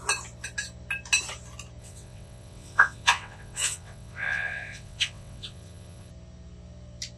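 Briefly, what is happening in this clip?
Chopsticks and spoons clinking and tapping against metal pans and bowls during a meal.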